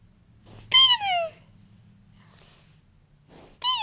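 Six-month-old baby squealing during a peekaboo game: two high-pitched squeals that fall in pitch, one about a second in and another near the end.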